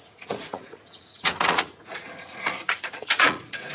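The door of an outdoor shower cubicle being handled and pulled shut: a string of knocks and rattles, loudest about one and a half seconds in.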